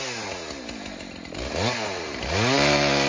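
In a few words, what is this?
chainsaw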